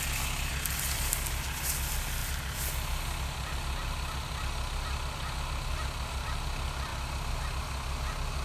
Soundscapes > Nature
Attempt to drill for new water well next door